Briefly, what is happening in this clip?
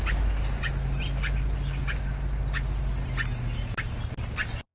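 Outdoor ambience.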